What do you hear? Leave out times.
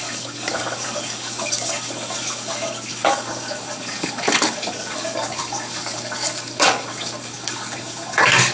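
Utensil stirring in a stainless steel pot of melting sugar and baking soda, knocking against the pot with several sharp clinks.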